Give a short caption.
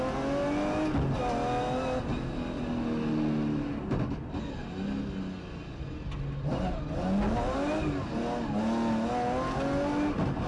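BMW rally car engine heard from inside the cabin at full throttle, revving up through the gears with a sharp drop in pitch at each shift and brief lifts off the throttle.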